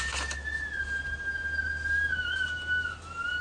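A faint, thin whistling tone that drifts slowly down in pitch, over a low hum. Both stop shortly before the end.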